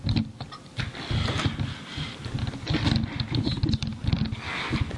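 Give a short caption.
Hands handling and seating a diaphragm pump in a sheet-metal housing: quick, irregular clatter, small knocks and rustling of metal parts and hose.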